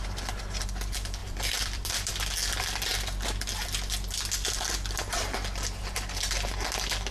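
Foil trading-card pack wrapper being torn open and crinkled by hand: irregular crackling and tearing of the thin metallic wrapper as the cards are pulled out.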